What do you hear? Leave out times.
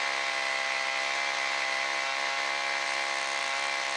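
Chainsaw winch driven by a 111cc (6.5 hp) chainsaw engine, running steadily at high speed under load as it winds in and drags a log.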